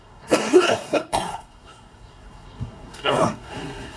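A young man coughing and gagging on a revolting smoothie, in three short, harsh bursts: about half a second in, around a second and a half, and again past three seconds.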